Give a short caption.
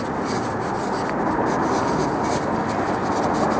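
Scratching and rustling from a dog's collar-mounted camera as the dog noses through mulch, dry leaves and shrub stems.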